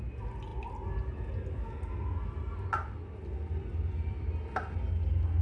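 Hand squishing and kneading chopped banana flower with flour and spices in a steel bowl, with two sharp clicks about two and a half and four and a half seconds in, over a steady low hum.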